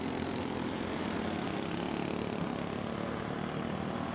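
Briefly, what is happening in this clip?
Several racing go-kart engines buzzing at high revs as the karts lap the track, a steady, dense drone with engine pitches drifting up and down as individual karts accelerate and pass.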